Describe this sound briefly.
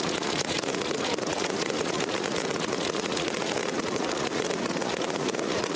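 A dense barrage of many F2 firework batteries firing together, rapid shots and crackling running into one continuous din.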